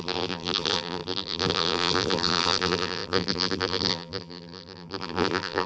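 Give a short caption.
Cardboard model box being opened and its plastic packaging rustling, crinkling and tearing in irregular bursts.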